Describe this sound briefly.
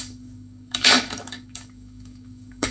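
A few short, sharp clicks and taps from Mr. Pen gel highlighters being capped, uncapped and set down on a desk.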